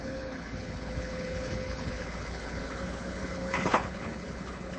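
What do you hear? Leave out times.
Kobelco crawler excavator's diesel engine running steadily under load with a constant whine as the arm and bucket work a dirt bank.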